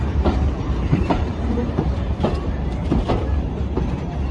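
Maroon passenger coaches rolling slowly past along a platform, their wheels clicking over rail joints a few times above a steady low rumble.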